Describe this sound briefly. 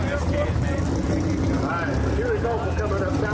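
Drag race car's engine idling loudly and steadily through open exhaust headers, just after being started.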